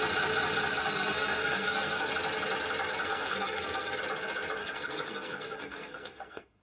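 Mtroniks 602 sound board playing a recorded Perkins diesel engine sound through a loudspeaker, running steadily and gradually getting quieter, then stopping abruptly about six and a half seconds in. A single sharp click follows.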